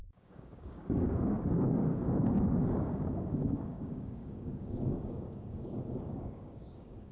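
A thunderclap breaks about half a second in, rolls loudly for a couple of seconds, then rumbles on and slowly fades away.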